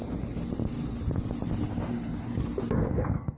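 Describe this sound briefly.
Dogs crunching frozen chicken feet: a rapid, irregular run of sharp cracks as the bones and ice break between their teeth.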